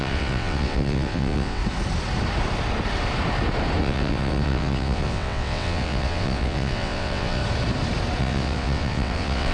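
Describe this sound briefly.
Massey Ferguson 5S 145 tractor's 4.4-litre four-cylinder diesel engine running steadily.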